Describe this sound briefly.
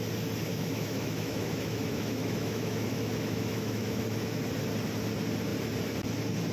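Industrial mill machinery running with a loud, steady drone and a constant low hum.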